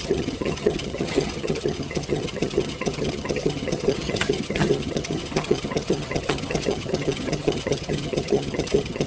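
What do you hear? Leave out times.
Model Rider hot-air engine running, its linkages giving a rapid, even mechanical clatter.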